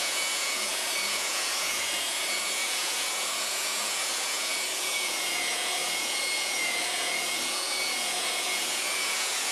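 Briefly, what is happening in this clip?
Electric rotary buffer running steadily, a steady whine over the hiss of its curved pad rubbing compound into the van's painted body.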